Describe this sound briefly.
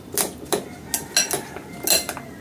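A metal spoon clinks against a glass bowl in quick, uneven taps while stirring raw eggs with enoki mushrooms, carrot and scallion.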